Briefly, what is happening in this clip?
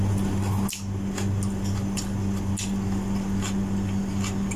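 Close-up eating sounds of a person chewing food eaten by hand.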